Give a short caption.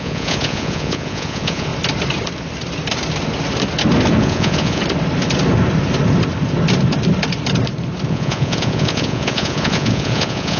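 Hail and heavy rain drumming on a vehicle's roof and windshield, heard from inside the cab: a dense, steady patter of sharp ticks.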